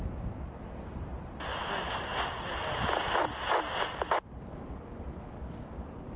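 Railroad scanner radio opening with a hissy, garbled transmission about one and a half seconds in, lasting nearly three seconds and cutting off abruptly. A low steady rumble runs underneath.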